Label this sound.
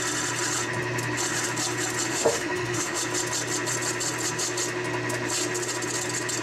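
metal lathe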